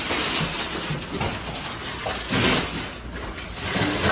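Scattered knocks and shuffling as people move about a room with their bags, ending in a sharp click, the loudest sound.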